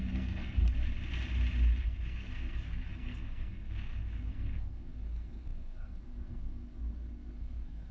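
Honda CRX's four-cylinder engine running at low revs as the car rolls slowly, with heavy wind rumble on the microphone. A hiss heard over it stops abruptly about four and a half seconds in.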